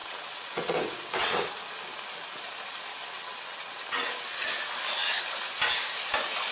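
Thick, nearly dry saag gosht (meat and spinach curry) sizzling steadily in a metal pan as it is stirred. A utensil clinks and scrapes against the pan about a second in and several times in the second half.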